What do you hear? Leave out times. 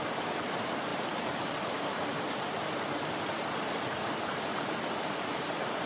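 Steady rush of a waterfall and a small cascade pouring over rocks into a pool.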